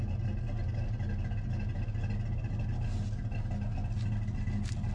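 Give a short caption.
Turbocharged Ford 302 V8 in a 1987 Ford Ranger idling steadily.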